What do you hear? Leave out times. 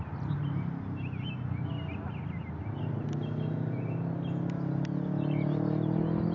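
A car engine accelerating.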